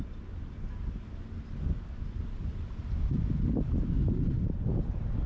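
Wind buffeting an outdoor camera microphone: an uneven low rumble that grows stronger about three seconds in.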